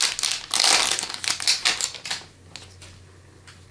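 A 2022 Panini Prizm Football card pack's foil wrapper crinkling as it is torn open and handled, stopping a little over two seconds in, followed by a few faint ticks.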